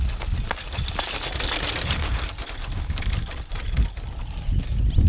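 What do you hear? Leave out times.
Wind rumble on the microphone, with uneven crunching and knocks of movement over a dirt road, as a riderless mountain bike rolls along on its own after a push.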